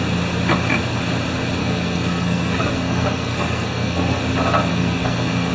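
Steady low electrical hum, with a few faint clicks of pliers on the chainsaw's metal parts.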